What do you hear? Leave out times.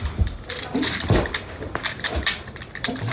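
Scattered light taps, clicks and fabric rustling from things being handled and set down on a couch.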